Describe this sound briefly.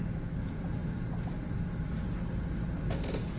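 Steady low hum of room tone with a few faint clicks and knocks.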